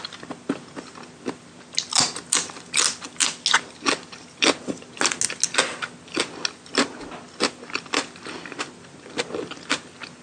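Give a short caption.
Close-miked chewing of crisp raw vegetables, with sharp crunches bunched into bursts and quieter wet chewing between them.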